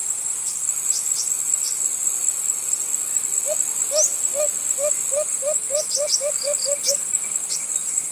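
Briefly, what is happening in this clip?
White-eared brown dove (alimokon) calling.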